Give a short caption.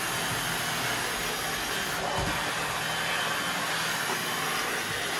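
Tineco Pure One S11 cordless stick vacuum running with a steady, even noise as its floor head is pushed over a wooden floor.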